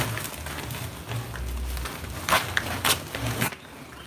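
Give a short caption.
Plastic sacks of wood ear mushroom baglogs rustling and crinkling as they are lifted and carried off a truck.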